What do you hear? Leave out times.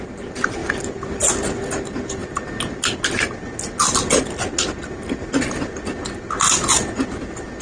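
Close-up crunching and chewing of crispy potato chips and corn snacks: irregular sharp crunches of bites and chews.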